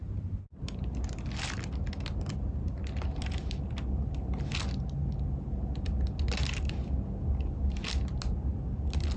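Plastic being handled by hand, crinkling, with about five sharp crackles a second or two apart over a faint steady low hum.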